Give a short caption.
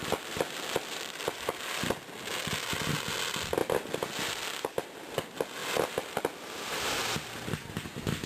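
Fireworks display going off continuously: a dense, rapid run of sharp cracks and pops, many close together, over a hissing background.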